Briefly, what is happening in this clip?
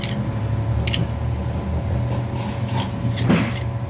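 A small blade scraping and nicking at the windings of a ceiling fan's stator in short, separate strokes.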